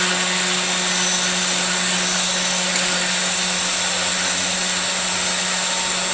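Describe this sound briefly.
3018 Pro desktop CNC router milling a round pocket in hardwood, its spindle running steadily at a relatively low speed, taking 0.3 mm deeper on each pass. It gives a constant hum under the steady hiss of the cut.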